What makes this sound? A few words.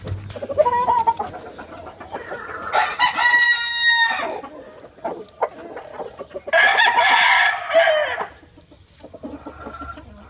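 rooster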